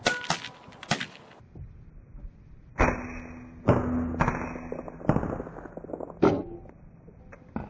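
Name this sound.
air rifle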